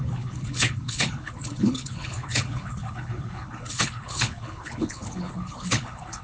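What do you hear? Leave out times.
Chef's knife slicing through small kamias (bilimbi) fruits and striking a plastic cutting board.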